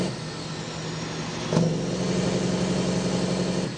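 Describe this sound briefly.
Caterpillar diesel engine of a Peterbilt 379 semi truck pulling steadily.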